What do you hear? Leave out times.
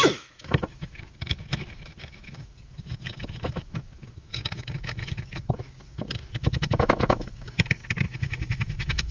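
A small power tool whining.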